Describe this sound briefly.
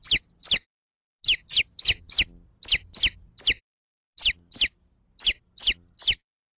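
Baby chicks peeping: short, high-pitched peeps that fall in pitch, coming in quick runs of two to five.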